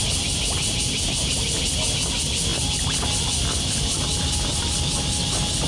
Tamsui River, Tamsui Dist., New Taipei City - Sitting in the river
On the river bank, Acoustic wave water, Cicadas cry
Zoom H2n MS+XY
New Taipei City, Taiwan, 18 July, ~07:00